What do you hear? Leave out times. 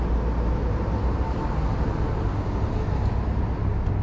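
Street traffic.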